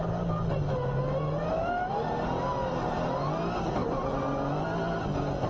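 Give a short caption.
Off-road rally car engine running hard under load, its pitch climbing and dropping back several times as the driver accelerates and shifts or lifts.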